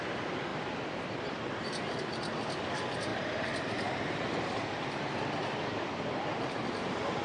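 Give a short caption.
Steady street traffic: motorbike engines running and passing on a busy city street.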